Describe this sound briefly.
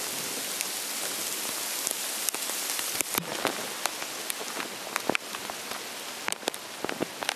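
Heavy rain and hail, with a steady hiss of falling rain and many sharp ticks of large hailstones striking.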